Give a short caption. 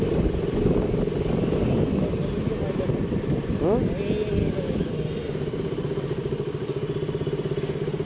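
A two-wheeler's engine running steadily while riding through city traffic, with a couple of brief dips in level.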